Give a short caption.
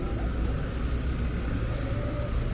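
Night city street ambience: a steady low rumble of traffic.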